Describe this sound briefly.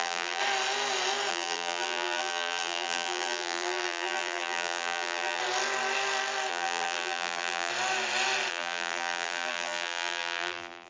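Small-block V8 of a mini rod pulling tractor running at high, nearly steady revs through open exhaust stacks under full load while dragging a weight-transfer sled. The engine note wavers slightly.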